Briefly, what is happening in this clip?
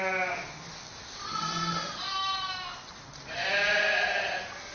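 A barn flock of lambs and ewes bleating, one call after another with some overlapping, about five loud bleats among fainter ones.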